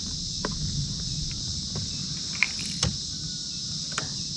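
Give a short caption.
Steady high-pitched drone of an insect chorus, with scattered light clicks and taps of fishing gear being handled on a kayak.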